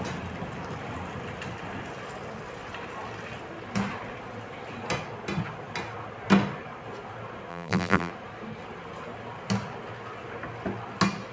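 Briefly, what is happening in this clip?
Sweet potato leaves frying in hot oil in a nonstick pan, a steady sizzle, while a slotted spatula stirs them.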